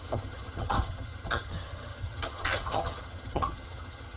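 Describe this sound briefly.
Scattered light knocks and clicks at irregular intervals, over a steady low electrical hum.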